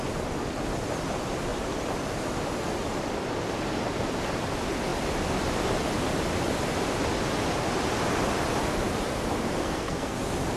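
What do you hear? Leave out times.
Ocean waves and wind.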